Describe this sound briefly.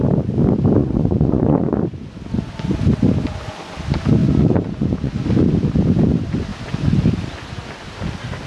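Wind buffeting the microphone: a loud, irregular low rumble that comes in gusts.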